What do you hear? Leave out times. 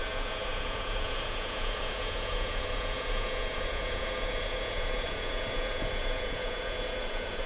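Engine-idle sound from a Torro Leopard 2A6 1:16 RC tank's built-in sound unit, played through its small speaker: an even, hissy drone with a few steady tones and no change in pitch.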